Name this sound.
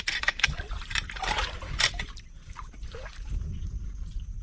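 water splashing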